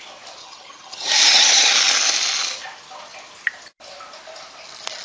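Whipped cream sprayed from an aerosol can: a steady hiss about a second and a half long, starting about a second in.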